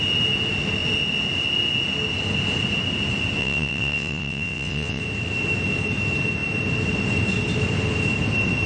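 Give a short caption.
Norfolk Southern freight train's intermodal well cars rolling through a sharp curve, the wheels squealing in a steady high-pitched tone over the continuous low rumble of the wheels on the rails.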